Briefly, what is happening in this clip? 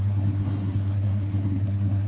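Hydroplane engine running with a steady low drone that keeps one pitch while it slowly fades away.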